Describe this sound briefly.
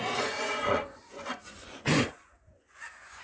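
Angle grinder cutting a ceramic floor tile.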